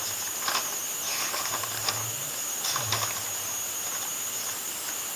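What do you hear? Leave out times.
Steady high-pitched drone of crickets.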